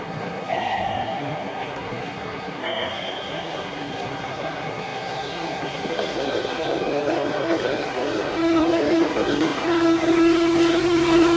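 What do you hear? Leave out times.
JR Freight EF66 electric locomotive and its container freight train approaching and passing close by.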